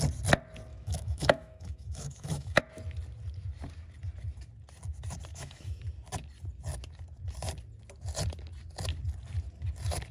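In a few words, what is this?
scraping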